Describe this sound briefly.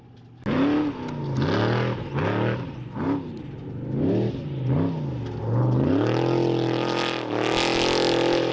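Off-road race trucks' engines revving hard, climbing and dropping again and again as they shift and pass close by.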